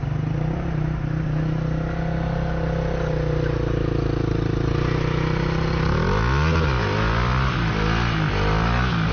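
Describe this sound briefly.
Dirt bike engines running at road speed.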